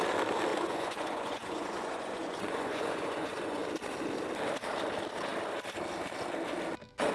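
Immersion blender running in a bowl of mitten crabs and water, grinding the hard shells into a thick slurry. It stops briefly near the end, then starts again.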